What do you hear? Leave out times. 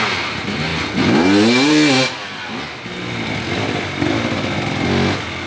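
Dirt bike engine revved up and let off again and again as the bike is worked up steep, slick ground, each rev rising and falling in pitch.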